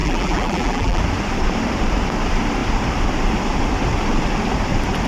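Steady road rumble heard inside a moving car's cabin, its tyres rolling over an unpaved dirt-and-gravel road.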